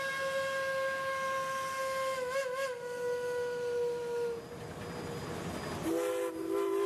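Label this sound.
steam train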